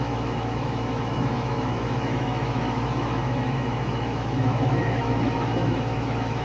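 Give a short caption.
Snowmobile engine running steadily at cruising speed, heard from on board the moving sled.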